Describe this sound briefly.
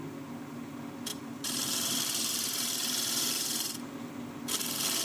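Jet 1840 wood lathe spinning up with a low hum.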